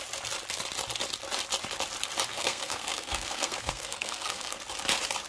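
Plastic crinkling and rustling as a diamond painting kit is handled, its plastic-covered canvas and bags of drills, with many small crackles and a couple of soft low thumps about halfway through.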